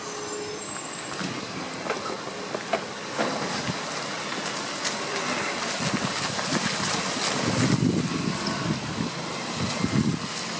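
Rubbish truck running at a distance, a steady hum under the street noise. Wind buffets the microphone in rumbling gusts during the last third.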